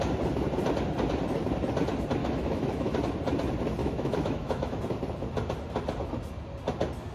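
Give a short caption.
A train running along the track, its wheels clacking over rail joints in irregular clicks.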